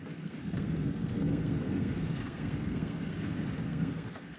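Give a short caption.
Steady rain on a window pane.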